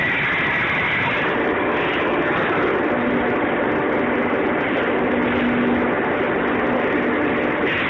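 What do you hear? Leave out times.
Injection moulding machine with its in-mould labelling robot running: a loud, steady machine drone.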